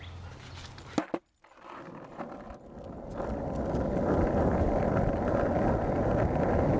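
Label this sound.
skateboard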